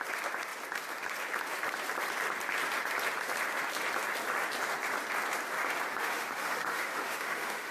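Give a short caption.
Audience applauding.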